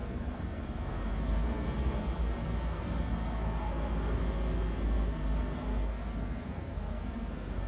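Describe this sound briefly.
Cabin sound of a Scania N280UB CNG city bus under way.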